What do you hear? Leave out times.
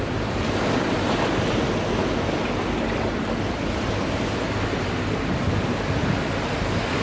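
Steady wind on the microphone mixed with sea water washing against the harbour pier.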